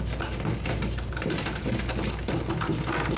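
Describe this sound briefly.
Hand screwdriver turning the metal mounting screw of a Lutron Maestro dimmer into the electrical box: a run of irregular small clicks and scrapes, with a few sharper clicks.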